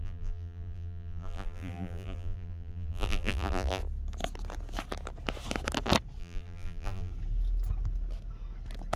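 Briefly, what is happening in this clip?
Low, steady rumble of a car idling, heard from inside the cabin, with scattered clicks.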